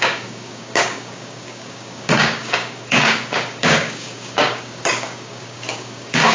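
Butter knife knocking and scraping against a jar of Reese's peanut butter spread while scooping, and scraping across a tortilla on a plate. About a dozen short clicks and knocks come at irregular intervals, loudest a little past three seconds in and again near the end.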